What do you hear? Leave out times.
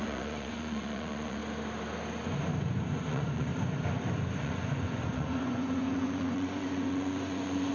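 LiuGong wheel loader's diesel engine working under load as the machine drives and manoeuvres.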